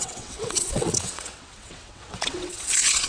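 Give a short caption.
Fishing tackle being handled while pike float rigs are set up: scattered clicks and rustles.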